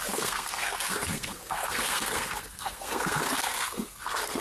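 Shallow water sloshing and splashing in several uneven swells.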